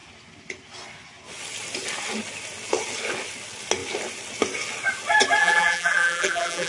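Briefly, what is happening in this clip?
Onions and masala paste sizzling as they fry in a large aluminium kadai, with a flat metal spatula stirring and scraping against the pan.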